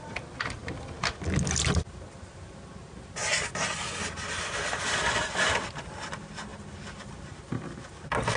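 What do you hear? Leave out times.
Hands working under a motorcycle's engine.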